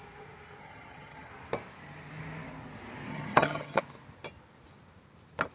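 A handful of sharp metallic clinks and knocks, about five, the loudest about halfway through: metal hand tools (a speed square and handsaw) being handled and set down on wooden boards.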